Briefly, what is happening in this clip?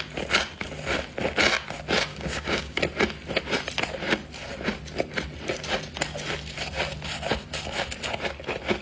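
Thick, fluffy freezer frost (grown with a humidifier) being crunched and scraped: a dense run of crackles.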